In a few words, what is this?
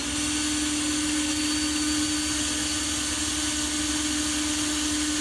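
power drill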